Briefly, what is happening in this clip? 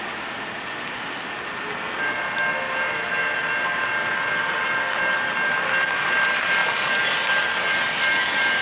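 Horn of an approaching Norfolk Southern SD70 diesel locomotive blowing for a grade crossing.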